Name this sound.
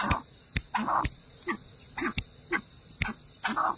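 francolin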